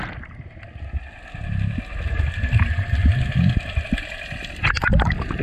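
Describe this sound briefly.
A diver jumping off a boat into the sea.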